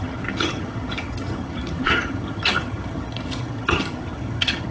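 Cooked shrimp being peeled by hand close to the microphone: about six sharp cracks of shell breaking, scattered over a few seconds, the loudest about two seconds in, with soft wet squishing between.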